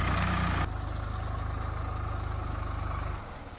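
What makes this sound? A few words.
tractor engine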